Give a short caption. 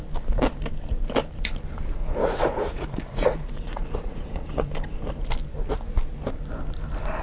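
Close-miked biting and chewing of a topped Italian hot dog: a steady run of sharp little clicks as the bun and sausage are bitten and chewed, with a few louder bites.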